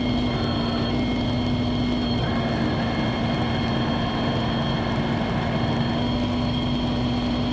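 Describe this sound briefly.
Old engine lathe running: a steady machine hum with a thin high whine as the chuck spins a long steel rod.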